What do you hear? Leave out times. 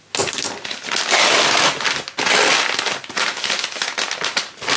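A parcel mailer envelope being cut open with scissors and torn apart by hand: dense crinkling and tearing of the packaging.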